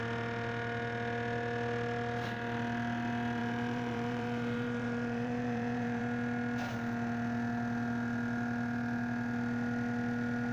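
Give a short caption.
Mahindra 215 mini tractor's diesel engine running steadily under load, driving a PTO-powered shredder that is chopping dry palm fronds. A few sharp knocks break in along the way.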